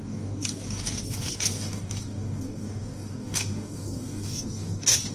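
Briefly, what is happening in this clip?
Kitchen knife slicing down through rolled raw phyllo pastry for baklava: several short, crisp crackles as the blade cuts the layers, over a steady low hum.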